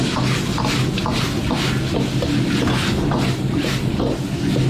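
Stir-frying in a wok on a commercial wok range: a steady low hum and rushing noise from the burner, with a metal spatula scraping and knocking against the wok many times in an uneven rhythm.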